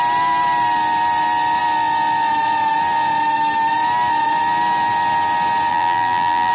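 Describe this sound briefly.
Small multirotor drone's motors and propellers whining at a steady high pitch, several close tones beating against each other.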